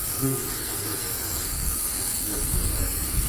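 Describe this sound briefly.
Coil tattoo machine buzzing steadily as its needle works into the skin of the upper arm.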